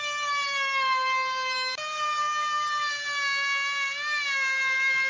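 Electric trim router running at high speed while its bit cuts the edge of a round wooden tabletop: a steady high whine that sags slowly in pitch under the cut's load. It drops out for an instant about one and a half seconds in and wavers briefly in pitch near the end.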